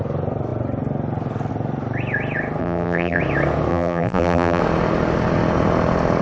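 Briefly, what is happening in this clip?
Motorcycle engine running while riding, over road and wind noise, its note changing with the throttle through town.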